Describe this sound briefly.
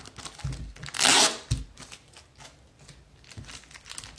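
Cardboard mailer packaging being torn open and handled.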